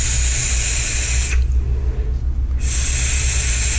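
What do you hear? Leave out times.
Mad Hatter rebuildable dripping atomizer on a mechanical mod being vaped.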